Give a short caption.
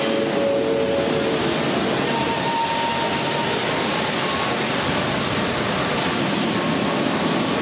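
Moscow Metro train running in an underground station.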